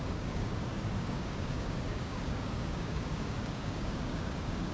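Hogenakkal waterfall on the Kaveri river: a loud, steady, even rush of falling water.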